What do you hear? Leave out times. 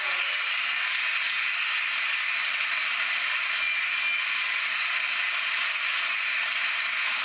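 Steady crowd din in a basketball sports hall during play, an even wash of many spectators' voices with no single voice standing out.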